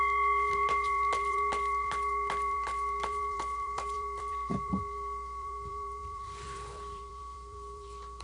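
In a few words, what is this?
singing bowl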